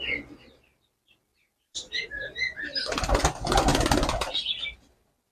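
Pigeon's wings flapping hard as it takes off, a rapid clatter of strokes for about two seconds. Short chirps from small birds come just before it.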